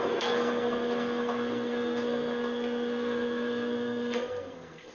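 Milling machine running a gear cutter through a metal gear blank, a steady hum that cuts off suddenly about four seconds in. A single sharp click comes just after the start.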